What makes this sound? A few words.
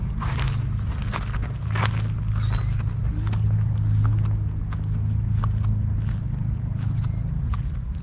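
footsteps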